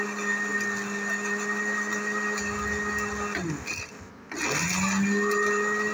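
Small electric grinder with a glass jar running steadily as it grinds coconut oil cake into powder. A little over halfway it is switched off and its pitch falls as the blade spins down. After about a second's pause it is switched on again, and the pitch rises as it spins back up to speed.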